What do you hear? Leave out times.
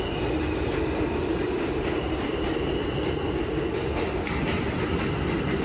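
New York City Subway R160 train pulling out of an elevated station.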